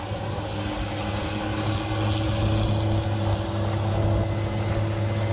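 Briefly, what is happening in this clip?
Diesel engine of a feller buncher running steadily under load.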